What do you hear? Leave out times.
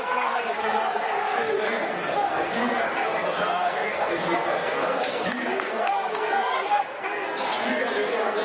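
Basketball game in a gym: a ball bouncing on the hardwood court, with chatter and shouts from players and spectators throughout, echoing in the hall.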